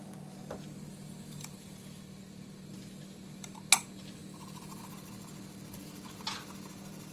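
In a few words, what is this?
plane iron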